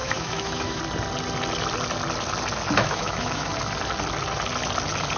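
Dried-fish curry simmering in a pot on a gas stove: a steady bubbling hiss, with one light knock about two and a half seconds in.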